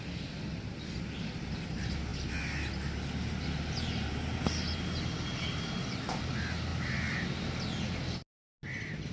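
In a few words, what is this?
crow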